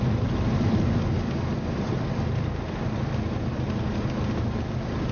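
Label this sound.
airliner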